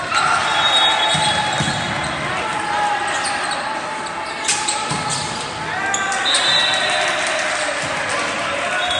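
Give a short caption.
Volleyball play in a large echoing gym: many players and spectators shouting and calling at once, loudest in two stretches mid-way, with the thuds of the ball being hit and a few short high-pitched squeaks.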